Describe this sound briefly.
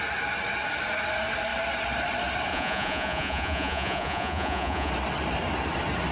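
Keiyo Line electric commuter train pulling out of the platform.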